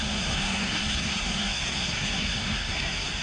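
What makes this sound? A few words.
snowmobile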